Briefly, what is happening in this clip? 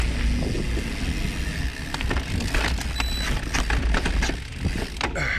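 Bicycle riding along a dirt forest trail: a steady rumble of wind on the microphone, with the tyres crunching over leaves and twigs and frequent small clicks and rattles. A few short high tones sound now and then.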